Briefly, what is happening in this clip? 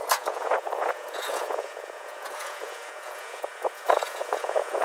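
Steel car-body rotisserie rolling on its caster wheels over concrete, with irregular clanks and rattles from the frame and the VW Karmann Ghia body shell mounted on it.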